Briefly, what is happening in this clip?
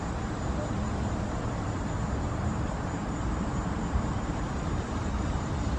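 Steady outdoor background rumble of distant road traffic, with a faint, steady high-pitched tone above it.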